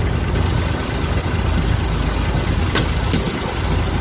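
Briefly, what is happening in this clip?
Small fishing boat's engine idling: a steady low rumble.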